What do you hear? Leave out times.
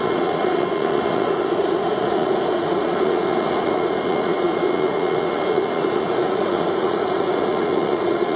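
CNC flatbed cutting machine running as it cuts carbon fibre prepreg: a steady, even machine drone with a constant hum underneath.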